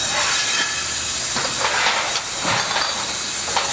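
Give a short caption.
Bottling equipment running with a steady hiss and whine.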